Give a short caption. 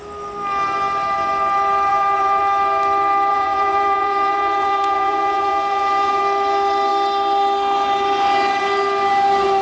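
WAP-4 electric locomotive's horn blowing as the train approaches at speed.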